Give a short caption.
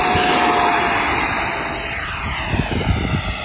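Electric ducted fan of an FMS F-16 80 mm EDF model jet whining on its takeoff run.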